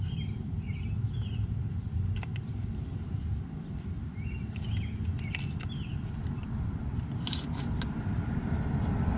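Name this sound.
passing car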